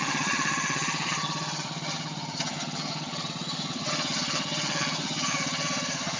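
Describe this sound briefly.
Riding lawn mower's engine running steadily under load as the mower is driven through dense brush. Its sound swells and eases several times, with scattered crackling from the undergrowth it pushes through.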